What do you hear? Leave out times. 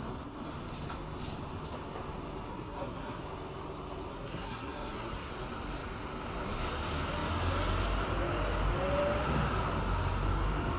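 Scania DC9 five-cylinder diesel and ZF Ecomat automatic gearbox of a Scania K230UB bus, heard from inside the passenger saloon.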